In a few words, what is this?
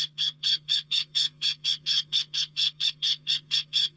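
kestrel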